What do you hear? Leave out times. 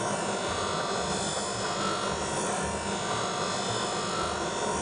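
Motor-driven sharpening wheel running steadily with the iron of a Japanese kanna plane held against it in a jig, giving a continuous grinding hiss.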